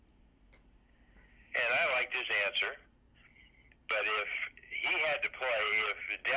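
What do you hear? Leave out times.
Speech only: a man talking in phrases with short pauses between them.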